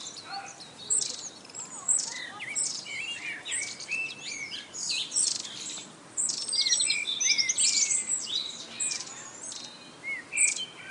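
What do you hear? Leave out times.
Many small songbirds chirping and singing together without a break: a dense chorus of quick, high chirps and short trills.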